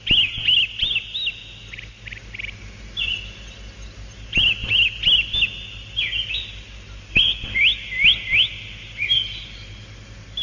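A small bird singing short, quick chirping phrases about a second long, repeated every few seconds, over a faint steady low hum.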